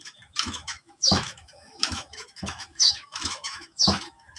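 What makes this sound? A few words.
rocking chair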